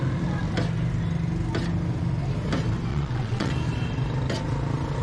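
Steady low rumble of roadside traffic and engines, with a sharp click about once a second.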